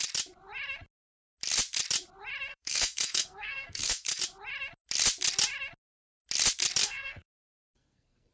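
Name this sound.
cat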